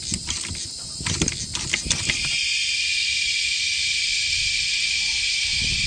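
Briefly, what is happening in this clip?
Clanks and knocks of a hydraulic floor jack being set and pumped under a tractor's rear axle.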